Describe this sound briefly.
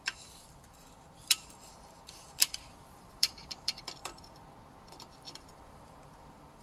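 Sharp metallic clicks of steel wrenches being set on a bicycle bottom bracket's adjustable cup and lockring.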